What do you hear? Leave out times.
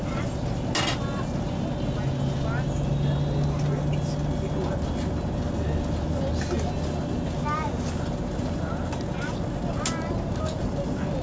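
Inside a Class 220 Voyager diesel-electric train pulling away from a station.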